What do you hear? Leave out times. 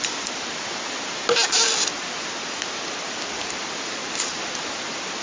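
Machete whacking and snapping branches: a dozen or so sharp, irregular cracks.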